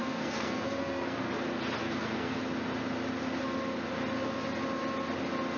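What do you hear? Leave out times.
Hitachi 470 long-reach demolition excavator running steadily under hydraulic load: a droning engine-and-pump whine whose pitch dips slightly now and then, with a few faint knocks.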